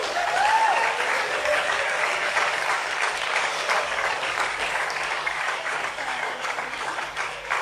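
Audience applauding for a graduate whose name has just been called, with a few cheering shouts near the start; the clapping slowly fades toward the end.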